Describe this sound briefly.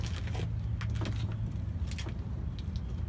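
Irregular light metallic clicks and clinks.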